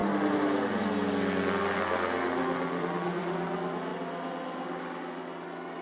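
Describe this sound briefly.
GyroBee ultralight autogyro flying overhead, its engine and propeller droning.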